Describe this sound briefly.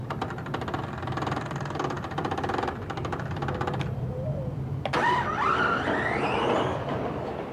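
Electric RC drag car's brushless motor.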